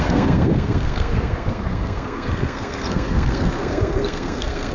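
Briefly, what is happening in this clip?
Wind rumbling on the microphone over the rattle and tyre noise of a bicycle rolling along a paved cycle path.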